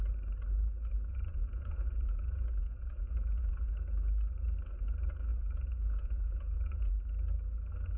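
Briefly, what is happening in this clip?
Wind buffeting the microphone of a camera mounted on a moving bike: a loud, steady, flickering rumble with no break.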